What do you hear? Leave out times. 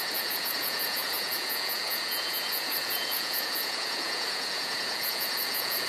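Steady insect chorus: a continuous high buzz with a fast, evenly pulsing trill above it, and a few faint short chirps.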